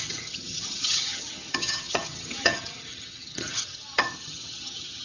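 Black plastic spatula stirring macaroni and vegetables in a metal pan, scraping and knocking against the pan several times over a steady sizzle of frying. The sound cuts off suddenly near the end.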